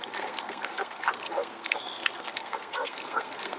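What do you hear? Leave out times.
A litter of Vizsla puppies lapping and slurping milk-soaked kibble (puppy mush) from a metal pan: a wet run of smacking, clicking and splashing, with occasional short squeaks and grunts.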